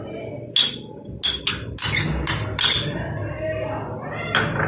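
A steel spoon knocks against a small glass bowl five times in about two seconds as chopped cabbage is tipped out of it.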